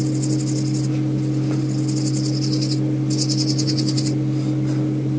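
Paintbrush dabbing and stroking acrylic paint onto paper in short, scratchy strokes. The strokes come in about four bursts of roughly a second each, over a steady low hum.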